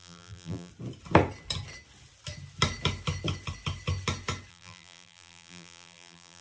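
Kitchen knife cutting a lime on a cutting board: a few light knocks, a sharp knock about a second in, then a quick run of about a dozen chops, around six a second.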